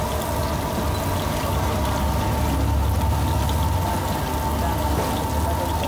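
Battered pieces deep-frying in a wide pan of hot oil: a steady crackling sizzle. A low rumble runs underneath, swelling briefly about halfway through.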